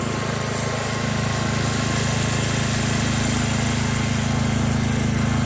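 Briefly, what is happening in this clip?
Small portable petrol generator running steadily.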